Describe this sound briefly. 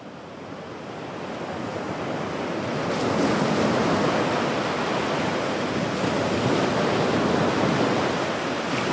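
Sea surf breaking on a beach.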